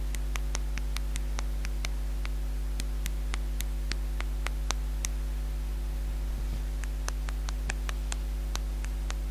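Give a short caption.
Fingernails tapping on the touch screen of an old LG phone while texting.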